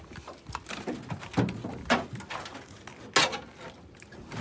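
Several scattered knocks and clatters of handling on a boat deck strewn with oyster shells, the loudest about three and a half seconds in.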